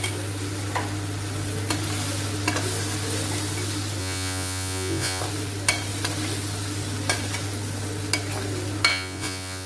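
Metal spatula stirring fried idli pieces in a metal kadai, with irregular sharp scrapes and taps against the pan about once a second over a steady sizzle of hot oil and sauce.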